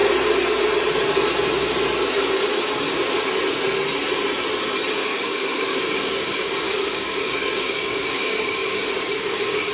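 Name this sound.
machine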